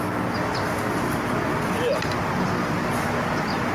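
Short wooden fighting sticks knocking together once, a sharp clack about two seconds in, over a steady low outdoor background hum.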